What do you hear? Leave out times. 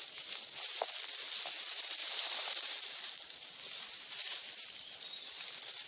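Honey badger scrabbling and rolling in dry leaf litter.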